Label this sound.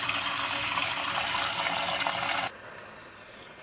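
water tap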